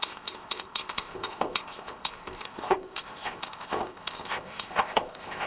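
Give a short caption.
Irregular metallic clicks, taps and scrapes as the round steel air-cleaner housing on a Lister LR1 diesel's intake elbow is handled and fitted by hand, with the engine stopped.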